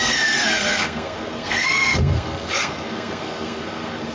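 Cordless drill driving a screw into a wooden headliner bow, its motor whine sagging slightly in pitch before it stops about a second in. Two short trigger bursts of the drill follow, the first with a low knock.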